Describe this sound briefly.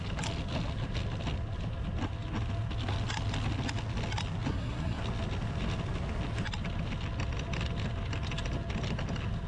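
Steady low rumble of wind on the microphone and tyres on tarmac from a bicycle being ridden, with a few light clicks and rattles scattered through it.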